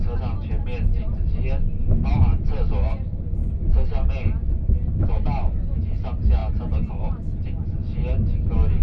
Beinan Township, Taitung County - Taroko Express
Train message broadcasting, Interior of the train, from Taitung Station to Shanli Station, Binaural recordings, Zoom H4n+ Soundman OKM II
Beinan Township, 東46鄉道, 18 January 2014, 11:12